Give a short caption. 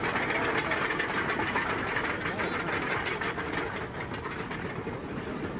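Team of horses hauling the Ameland lifeboat on its wheeled carriage over beach sand.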